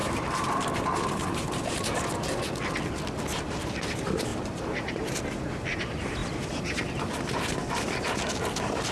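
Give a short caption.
Central Asian shepherd dog panting with its tongue out after play, with a couple of brief knocks.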